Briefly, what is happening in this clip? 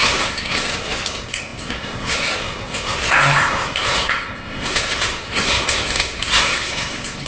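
Clear plastic piping bag crinkling and rustling in irregular surges as it is handled.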